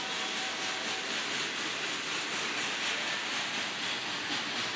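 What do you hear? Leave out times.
Union Pacific freight train of covered hopper cars rolling past, wheels clattering steadily over the rails. The locomotive horn further up the train sounds a chord.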